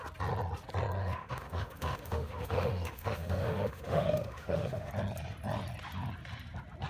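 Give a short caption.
Two Labrador retrievers play-fighting mouth to mouth, growling and panting in irregular bursts. The noise is rough play between friendly dogs, not real aggression.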